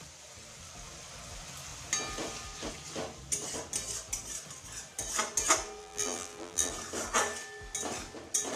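Metal spatula scraping and knocking against a kadai while a spice paste (masala) is stirred, over a soft sizzle of the masala frying in oil with a little water added. The strokes start about two seconds in and come irregularly, one or two a second.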